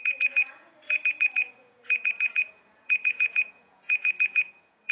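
Online countdown timer's alarm beeping as it reaches zero: quick groups of four high beeps, one group about every second. It signals that the three-minute noodle cooking time is up.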